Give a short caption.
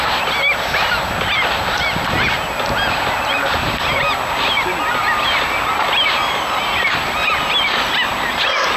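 Gulls calling over and over, many short hooked cries overlapping.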